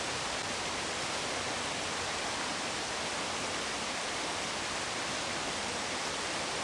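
Small stream's water running, a steady even rushing with no breaks.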